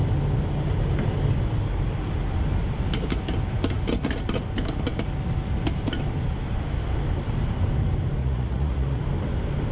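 Steady low rumble of idling diesel truck engines at a fuel island. About two and a half seconds in comes a run of sharp metallic clicks and clinks from the diesel pump nozzle being handled, lasting a few seconds.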